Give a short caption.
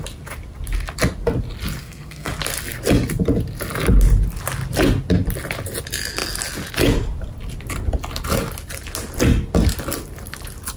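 Hands squishing, kneading and stretching glossy slime studded with foam beads, giving sticky, wet crackles, pops and tearing sounds at an irregular pace.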